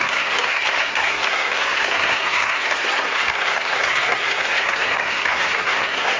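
Audience applauding: a dense, steady patter of many hands clapping at once, even in level throughout.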